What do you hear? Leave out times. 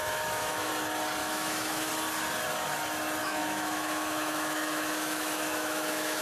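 Vacuum cleaner motor running steadily with a whining hum.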